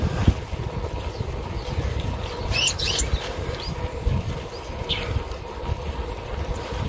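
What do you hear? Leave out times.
Footsteps of a person walking on an asphalt road, with a low rumble on the microphone from handling and air movement.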